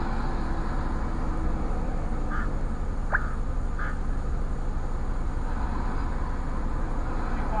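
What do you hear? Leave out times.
Muffled voices from a radio in the car cabin, cutting in and out abruptly in several stretches, over the low steady hum of the car's idling engine.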